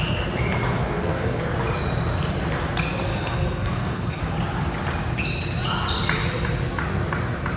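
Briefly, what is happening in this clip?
Athletic shoes squeaking on an indoor court floor, many short high-pitched squeaks scattered throughout, with a few sharp knocks. Under them runs a steady low rumble of a large hall and voices.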